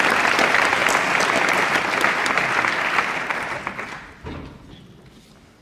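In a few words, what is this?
applause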